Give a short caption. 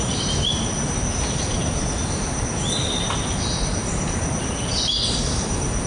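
Rainforest ambience: steady high-pitched insect trilling with scattered short bird chirps.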